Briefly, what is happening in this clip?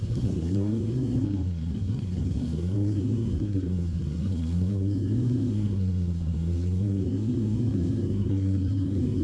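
Ford Mustang Mach 1's 4.6-litre V8, running on E85, cold-started through 3-inch Magnaflow mufflers.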